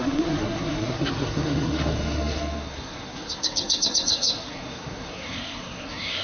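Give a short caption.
Gray jay calling close by.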